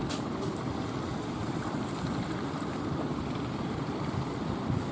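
Steady low rumble of wind and rough surf mixed with the motors of outrigger fishing boats running through the waves, with wind buffeting the microphone. A short click just after the start.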